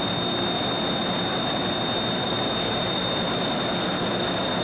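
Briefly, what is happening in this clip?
MTR M-Train electric multiple unit standing at a station platform with its equipment running: a steady roar with two steady high-pitched whines and a low hum that comes and goes.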